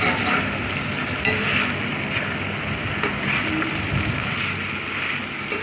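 Sliced bitter gourd sizzling as it is sautéed in plenty of oil, no water, while a spatula stirs it around the pan, with a few sharp knocks of the spatula against the pan.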